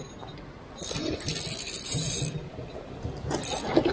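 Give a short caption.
A fishing reel ratcheting in short rasping bursts as a hooked salmon trout is played, while the fish thrashes and splashes at the surface several times.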